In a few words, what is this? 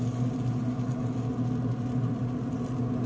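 pellet grill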